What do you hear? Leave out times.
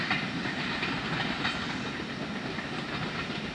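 Q class 0-6-0 steam locomotive No. 30541 passing with its train of coaches.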